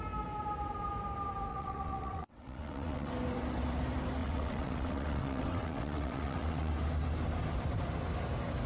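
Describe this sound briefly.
An emergency vehicle's siren holds a single tone that slowly falls in pitch.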